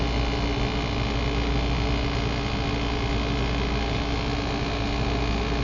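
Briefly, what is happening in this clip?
Steady electrical hum with hiss, several steady tones held level with no change or events.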